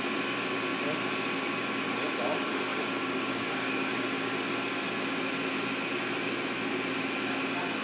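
CNC vertical milling machine running steadily while milling titanium: a constant hum with a few steady whining tones.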